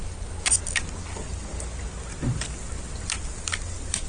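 A handful of sharp plastic clicks and taps as shore power cord plugs are handled at a dock power pedestal, over a steady low rumble.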